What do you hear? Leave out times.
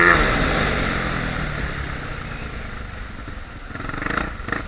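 Motocross bike engine revving hard under throttle in three long bursts, its pitch warbling up and down. Between the bursts it drops back to a lower, quieter note as the throttle is shut off.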